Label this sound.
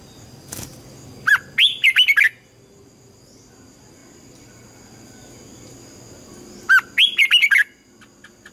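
bulbul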